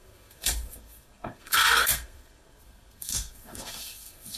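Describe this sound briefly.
Sheets of printer paper being handled and slid across a cutting mat: a few short, crisp rustles.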